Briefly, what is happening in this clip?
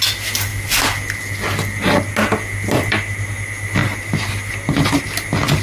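Small plastic-and-metal parts being handled on a cutting mat: irregular clicks, taps and light scrapes as pin headers and a perfboard are picked up, worked between the fingers and set down. A faint steady hum and a thin high tone sit underneath.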